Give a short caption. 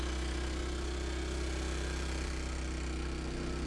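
Boat's outboard motor running steadily.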